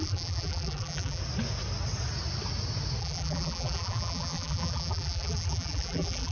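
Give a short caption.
Outdoor forest ambience: a steady high-pitched insect drone over a low rumble, broken by a few short sharp sounds.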